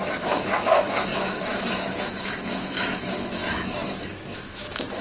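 Steel ladle stirring and scraping chilli powder, chat masala and salt frying in oil in a black iron kadai: continuous scraping of metal on the pan with many small clicks and knocks. The spices are being fried off so the chilli loses its raw taste.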